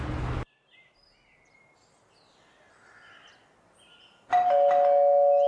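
Two-tone electric doorbell chime: a ding-dong about four and a half seconds in, the higher note and then the lower one ringing on and fading slowly.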